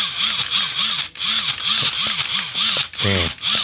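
Cordless drill pulsed on its trigger in a steady rhythm, the motor speeding up and winding down about three times a second. It is played as a makeshift beat to rap over.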